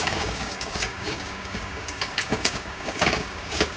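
Paper scraps being handled and shuffled: scattered light rustles and taps, about seven in four seconds, with a pigeon cooing faintly in the background.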